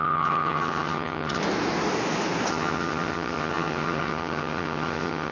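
A two-note whistle, a held higher note that drops to a lower one, lasting about a second and a half near the start, over steady background noise.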